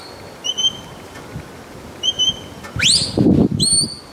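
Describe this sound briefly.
A sheepdog handler's whistle commands directing a working Border Collie on sheep. The whistle gives short level notes and sharp rising and falling notes.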